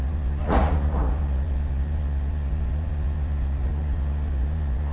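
Steady electrical mains hum picked up on the recording microphone, with a brief soft noise about a second in.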